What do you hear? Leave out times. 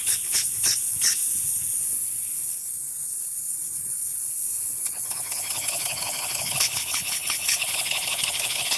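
Small vertical slip-eccentric mill engine hissing as a valve at its top is worked.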